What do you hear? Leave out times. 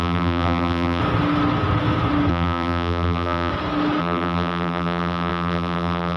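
Caterpillar 320D hydraulic excavator's diesel engine running steadily under working load as the machine digs and swings, with a steady high hum over the engine note.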